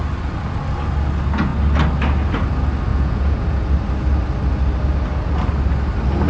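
Heavy construction machinery running with a steady, deep engine rumble, with a few sharp clanks about one to two seconds in.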